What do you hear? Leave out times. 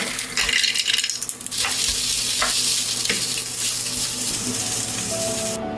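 Rice with mixed vegetables frying in butter in a hot frying pan, sizzling while a wooden spatula stirs and scrapes it around the pan.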